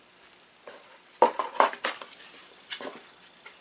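A few short clicks and light knocks from objects being handled by hand, grouped about one and a half seconds in, with a couple more around three seconds.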